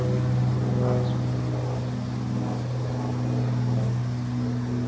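GE ET44AC diesel-electric locomotive's 12-cylinder GEVO engine running under power as the train approaches, a steady low drone with a constant hum underneath.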